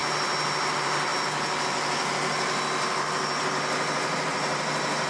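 MaK 6MU551AK six-cylinder marine diesel engine running steadily and loudly on a test run after a rebuild. The exposed valve gear adds a dense mechanical clatter.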